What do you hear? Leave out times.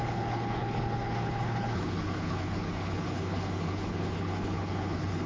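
Bass boat's outboard motor running steadily under way over a rush of wind and water.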